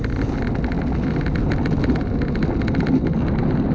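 Luge cart's wheels rolling fast down a concrete track: a loud, steady rumble with a constant stream of small rattling clicks.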